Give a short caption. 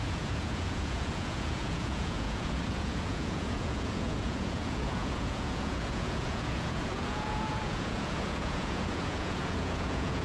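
Waterfall: a steady, even rush of falling water, growing slightly louder over the stretch.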